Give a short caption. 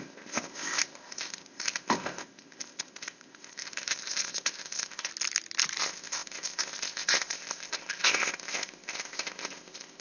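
Plastic wrapper being torn open and crumpled off a mini box of trading cards.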